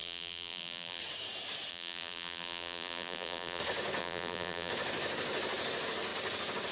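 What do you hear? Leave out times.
Model oscillating-cylinder steam engine running on steam, with a steady hiss of escaping steam.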